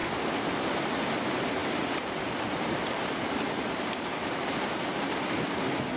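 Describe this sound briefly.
Heavy rain falling on a car's roof and windows, heard from inside the cabin as a loud, steady hiss.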